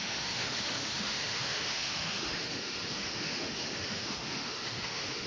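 Waterfall pouring onto rocks and into a pool close by: a loud, steady rush of falling water.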